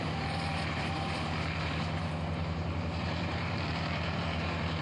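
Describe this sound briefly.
Chainsaw running steadily while cutting into the Douglas fir trunk.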